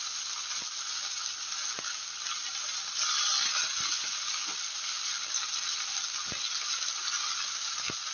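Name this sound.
frying food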